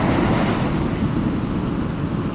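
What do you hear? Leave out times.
Ocean waves washing.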